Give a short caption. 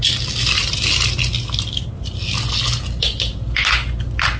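Slime mixed with mini balls being worked by hand: scattered sticky pops, clicks and crackles, with a denser stretch of crackling late on.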